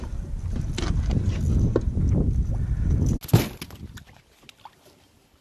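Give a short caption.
Wind rumbling on the microphone of an angler's camera, with scattered clicks and knocks from handling gear on a plastic fishing kayak.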